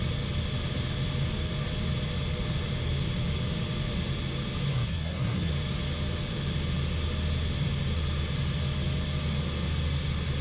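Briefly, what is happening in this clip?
Steady drone of a CZAW SportCruiser light aircraft in flight, its Rotax 912 engine and propeller running continuously with a constant high whine over the low hum.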